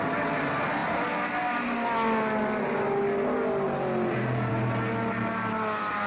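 Several historic racing saloon cars at high revs going past on the circuit, their engine notes overlapping and rising and falling as they pass and change gear.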